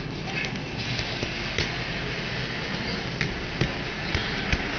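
Cardboard jigsaw puzzle pieces being handled: a sharp tap about one and a half seconds in, then four lighter taps over the next few seconds, as pieces are picked up and set down on a hard surface.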